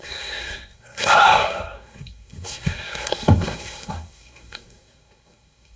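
A breathy exhale from a person about a second in, followed by a few faint clicks and soft knocks.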